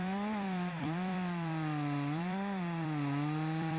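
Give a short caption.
Petrol chainsaw at full throttle cutting into a standing tree trunk to fell it, the engine note sagging and wavering as the chain bites into the wood.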